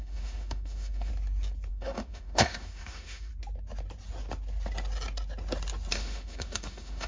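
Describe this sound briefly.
Cardboard perfume box being handled and opened.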